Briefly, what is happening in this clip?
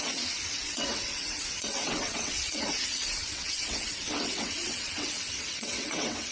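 A metal spatula scraping and clacking irregularly against a kadai (wok) as onions and poppy-seed paste are stirred, over a steady sizzle of frying oil.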